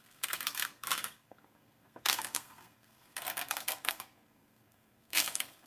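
Thin gold transfer foil crackling as it is slowly peeled back off an adhesive sticker sheet, in several short crackly bursts with quiet pauses between.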